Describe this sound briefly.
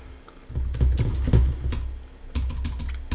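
Typing on a computer keyboard.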